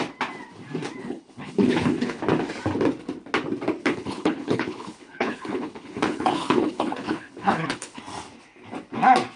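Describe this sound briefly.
A dog scratching, pawing and biting at a cardboard box with a noise-making ball shut inside: irregular cardboard scrapes, knocks and clicks, busy almost throughout with short lulls.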